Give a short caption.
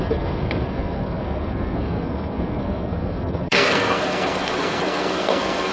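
Car tyre rolling slowly over plastic food tubs filled with water beads.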